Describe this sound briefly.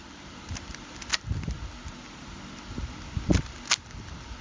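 GAN 356 X magnetic speedcube being turned by hand: its plastic layers turn with four sharp clicks and a few soft thuds of handling.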